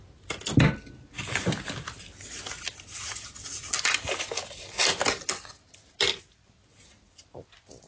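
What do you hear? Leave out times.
Paper wrappers being peeled and torn off chocolate-dipped wafer cones: irregular spells of crinkling and tearing with sharp crackles, broken by short pauses.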